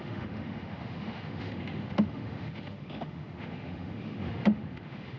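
Steady background hiss with two sharp knocks about two and a half seconds apart, the second the louder.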